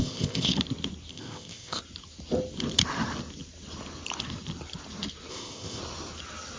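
Soft clicks, taps and crackly rustling from a small toy truck being handled, turned over and set down on a fabric couch arm.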